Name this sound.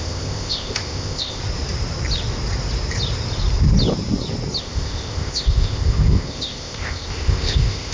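animal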